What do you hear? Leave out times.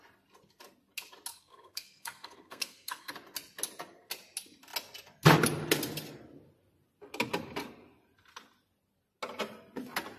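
Irregular metallic clicking and clattering of hand tools and bolted fittings being handled at a distribution board's earth bar.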